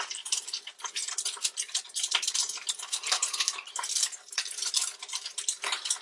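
Scrapple slices frying in hot oil in a skillet: a steady sizzle made of many small, quick crackling pops.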